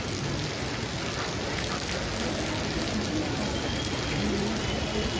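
Heavy rain pouring steadily: a dense, unbroken hiss of a downpour falling on the street and roofs.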